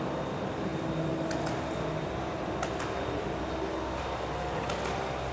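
Steady hum and hiss of a large exhibition hall's background noise, like ventilation, with a few faint clicks.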